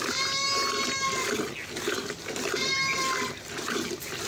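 A farm animal gives long, high, steady bleating calls, two in full and a third starting near the end, about two seconds apart. Under them, hand-milking squirts of milk hit a steel bucket in a quick, even rhythm.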